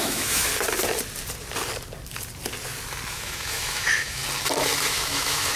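Rustling of a bundle of barred feathers being picked up and handled on a tabletop, with a few light clicks and knocks of small items on the table.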